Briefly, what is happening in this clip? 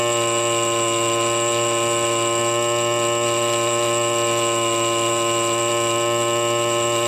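Pneumatic air scribe running continuously with a steady, high-pitched buzz, its stylus chipping away concretion rock over a fossil crab's shell.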